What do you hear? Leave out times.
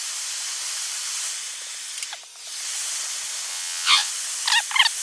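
A handheld gas torch hisses steadily as its flame heats a plastic shroud.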